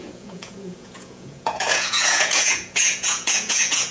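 Threaded battery handle of a camera gimbal being screwed together by hand: a scraping rustle, then rhythmic clicking twists about four a second.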